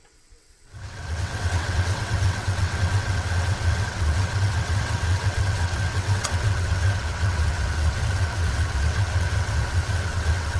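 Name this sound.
truck engine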